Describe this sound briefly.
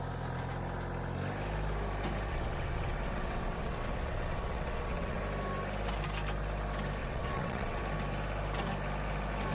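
Kioti compact diesel tractor engine running steadily while the front loader works a stump bucket into the ground to dig a hole.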